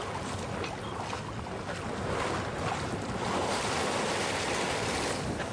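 Wind buffeting the microphone and waves washing along a sailboat's hull under way: a steady rushing noise that swells louder about halfway through.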